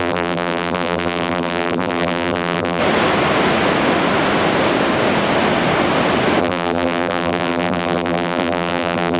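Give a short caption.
Iguazu Falls: a steady, even rush of water pouring down the cascades.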